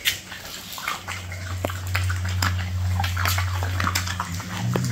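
Dogs eating dry food scattered on a tiled floor: irregular short crunches and clicks, over a steady low hum that sets in about a second in.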